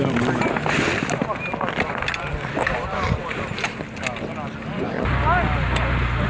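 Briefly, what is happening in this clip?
Sharp clicks and light metallic rattles of razor wire being tied to a steel picket with wire ties, under faint voices.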